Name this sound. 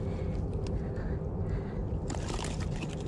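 waves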